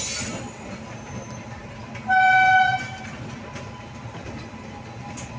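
Indian electric locomotive horn giving one short, steady blast about two seconds in, over the steady rumble of trains running side by side on parallel tracks.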